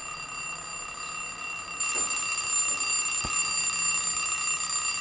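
Alarm clock ringing with one steady, unbroken high tone. It starts softly and gets louder about one and a half seconds in.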